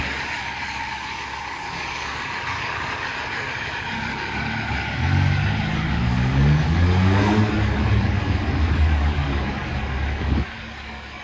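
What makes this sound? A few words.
truck engine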